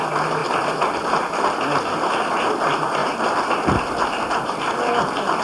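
Audience applauding, a dense, even patter of hand claps.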